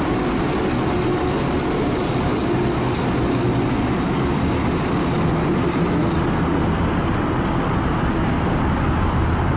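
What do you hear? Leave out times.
Santiago Metro rubber-tyred trains running on open track.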